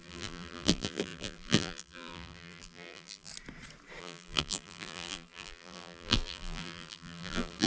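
Ice climbing tools (ice axes and crampon points) striking into ice: a series of sharp, irregularly spaced hits, the loudest about five of them, some with a brief ring.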